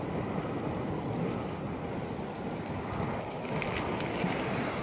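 Sea surf washing around coastal rocks, with wind on the microphone: a steady rushing noise, with a single short knock about four seconds in.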